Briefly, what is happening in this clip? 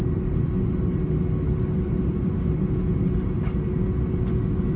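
Jet engine and airflow noise inside the cabin of an Airbus A321-200 during its departure: a steady rumble with a steady droning hum over it that does not change.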